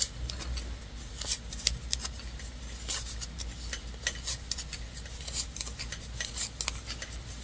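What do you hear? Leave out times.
7 mm wooden knitting needles ticking against each other and rubbing through the yarn as a row of knit stitches is worked: a faint, irregular run of small clicks.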